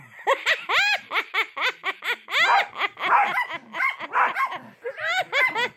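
Chihuahua barking in a run of quick high yips as it bites at a person's toes, mixed with a person laughing.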